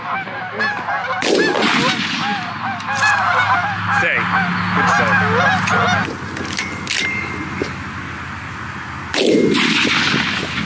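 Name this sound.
geese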